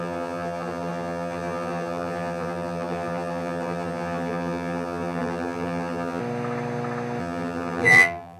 microwave;brrr
buttons, everyday, microwave, power